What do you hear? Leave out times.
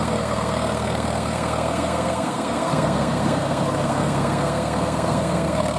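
Engine of a crawler-track tractor with a rotary tiller running steadily while tilling dry stubble. Its pitch shifts up and down a few times.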